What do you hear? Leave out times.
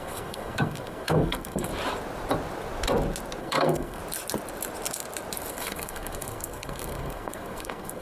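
Kitchen knife on a cutting board while garlic is prepared: a few scattered knocks as cloves are crushed and peeled, a heavier thump.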